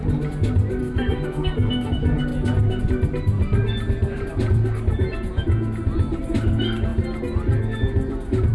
London Borough of Haringey, Greater London, UK - Fragment of Steel Band ant Highgate Wood Open Day
Recorded with Roland CS-10EM into Zoom H4N - Rosie sharing a home made jostaberry pastel with me whilst the steel band plays at Highgate Wood open day